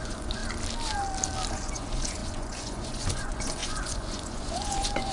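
Hands mixing rice and mutton curry on ceramic plates: soft squishing with scattered small clicks. Two short whistle-like tones, one falling about a second in and one rising near the end.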